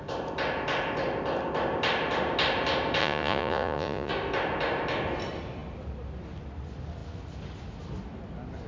Koloniestraße, Berlin, Deutschland - Koloniestraße, Berlin - hammering and flame-cutter on the scrapyard, passers-by
Koloniestraße, Berlin - hammering and flame-cutter on the scrapyard, passers-by. Some use this narrow path as a shortcut between Koloniestraße and Holzstraße. Besides the workers on the scrapyard you can also hear some men being picked up from the nearby mosque after the mass.
[I used the Hi-MD-recorder Sony MZ-NH900 with external microphone Beyerdynamic MCE 82]
Koloniestraße, Berlin - Hämmern und Schweißen auf dem Schrottplatz, Passanten. Manche benutzen diesen schmalen Weg als Abkürzung zwischen der Kolonie- und der Holzstraße. Abgesehen von den Arbeitern auf dem Schrottplatz kann man auch einige der Männer hören, die sich vor der nahen Moschee abholen lassen, nachdem die Messe gerade zuende ist.
[Aufgenommen mit Hi-MD-recorder Sony MZ-NH900 und externem Mikrophon Beyerdynamic MCE 82]
Berlin, Germany, 12 October